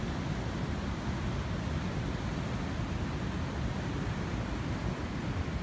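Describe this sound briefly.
Bracebridge Falls in record flood: a steady, full rush of floodwater pouring over the falls and dam.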